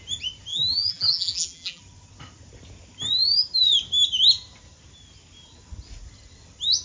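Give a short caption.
Oriental magpie-robin singing.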